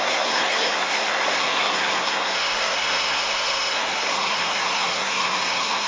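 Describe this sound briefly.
De Havilland Canada DHC-6 Twin Otter's two PT6A turboprop engines running at taxi power, a steady high turbine whine over the propeller noise as the aircraft taxis close by on sand.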